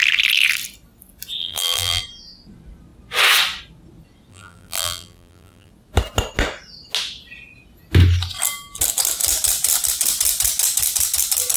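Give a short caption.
Hand-held mesh sieve shaken over a glass bowl, sifting flour.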